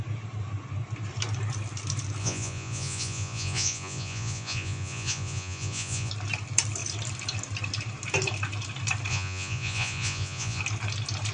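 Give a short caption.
Hot oil in a small pot sizzling and crackling as skewered sempol tahu deep-fry, over a steady low hum.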